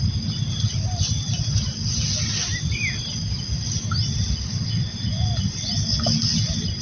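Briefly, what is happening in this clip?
Steady high-pitched chorus of crickets and other insects, with scattered faint short bird chirps over a low rumble.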